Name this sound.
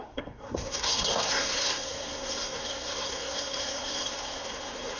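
kitchen tap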